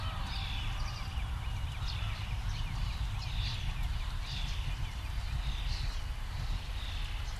10:17 Berlin, Buch, Moorlinse - pond, wetland ambience